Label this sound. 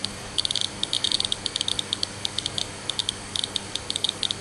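ion tester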